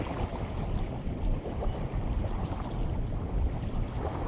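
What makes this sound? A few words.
waves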